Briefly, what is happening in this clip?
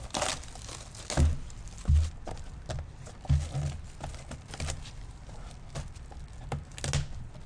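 A sealed cardboard trading-card box being handled and opened: wrapper crinkling and tearing and cardboard rubbing, with scattered sharp knocks as the box is set on the table.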